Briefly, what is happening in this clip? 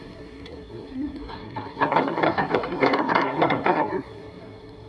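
Metal spatula scraping and clattering against a frying pan in two bouts of rapid strokes, stirring coconut powder into frying fish.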